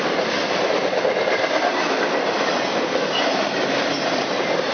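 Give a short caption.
Double-stack intermodal container cars of a freight train rolling past: a steady rumble of steel wheels on rail with a rhythmic clickety-clack as the wheels cross rail joints.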